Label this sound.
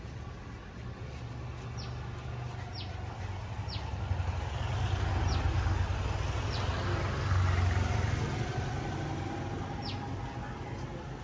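traffic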